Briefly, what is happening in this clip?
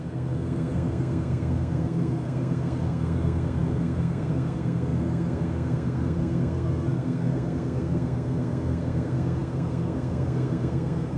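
Cabin drone of an ATR 72-600's twin Pratt & Whitney PW127-series turboprops running on the ground, a steady hum with several low propeller tones.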